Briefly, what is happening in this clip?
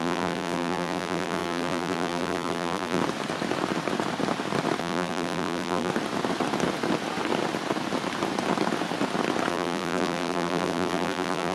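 Heavy rain falling steadily on forest foliage and stone, a dense even hiss of countless drops that does not let up.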